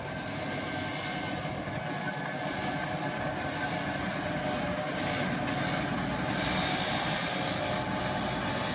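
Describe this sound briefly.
Large farm tractor's diesel engine working under load as it pushes and spreads chopped grass across a silage clamp, with a steady whine and hiss from the front-mounted silage spreader.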